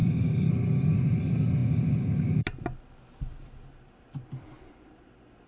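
A steady low rumble cuts off abruptly about two and a half seconds in. Sharp computer mouse clicks follow, two close together and then two more a second and a half later, over faint room tone.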